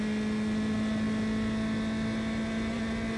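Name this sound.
race car engine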